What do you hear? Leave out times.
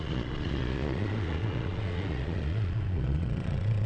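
Four-wheel ATV engine running while being ridden.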